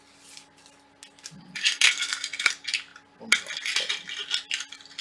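Small steel M5 screws clinking and rattling as they are dropped by hand into a small plastic box: a run of sharp metallic clicks, loudest in two clusters about one and a half seconds in and about three seconds in.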